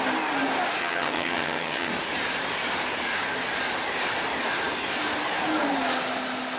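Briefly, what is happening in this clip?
TGV high-speed train passing at speed: a loud rush of wheels on rails and air.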